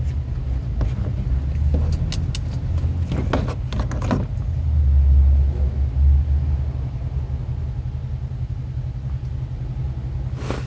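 Plastic wiring connector and wire leads being handled, giving several sharp clicks and rattles over a steady low rumble.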